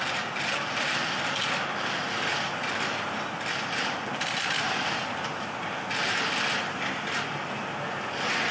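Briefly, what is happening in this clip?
Steady background noise of a large airport terminal hall.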